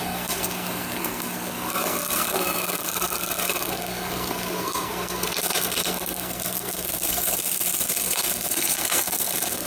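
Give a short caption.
Black & Decker 4.8 V cordless carpet sweeper's small motor humming steadily as it is pushed back and forth over carpet. The brush scrapes, swelling and fading with each stroke, and it picks up loose dirt and crumbs with a few sharp clicks and rattles of debris.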